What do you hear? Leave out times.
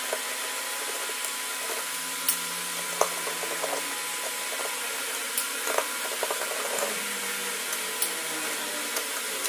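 Light clicks and taps of a screwdriver and hands working on a metal ATX computer power supply case as it is taken apart, scattered irregularly over a steady hiss.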